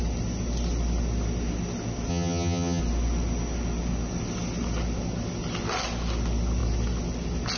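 A steady low machine hum, with brief rustles from the black nylon fishing-rod bag and its strap being handled about six seconds in and again near the end.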